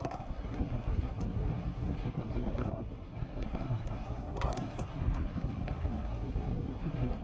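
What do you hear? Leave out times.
Wind buffeting the microphone over an unbroken clatter of short knocks and rattles from a mountain bike jolting down a rough dirt trail at speed.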